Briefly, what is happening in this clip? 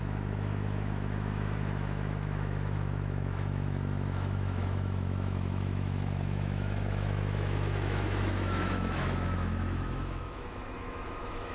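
Diesel farm tractor engines running as a procession of tractors drives along a road.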